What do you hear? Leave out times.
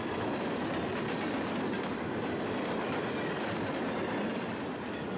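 Freight train cars rolling past at close range.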